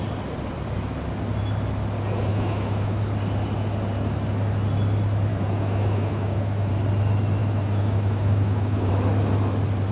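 Steady, high-pitched chorus of insects in the forest, unbroken and growing slightly louder toward the end.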